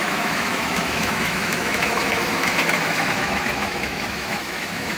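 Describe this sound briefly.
Lima OO-gauge Class 31 model diesel locomotive and its oil tank wagons running along the track: a steady hissing whirr of the electric motor and wheels on the rails, with scattered light clicks.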